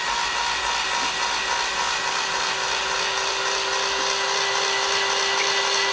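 Electric drill running at a steady speed with its attachment turning in a tank of water, a steady high whine; it stops about a second before the end.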